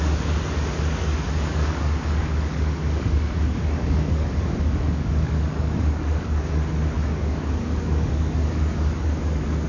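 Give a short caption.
A boat's engine running with a steady low, throbbing drone, under the rush of wind and churning water from the wake.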